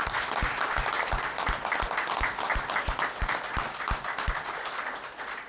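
A small group applauding with many overlapping hand claps. One nearby clapper claps steadily about three times a second until about four and a half seconds in, and the applause then fades out near the end.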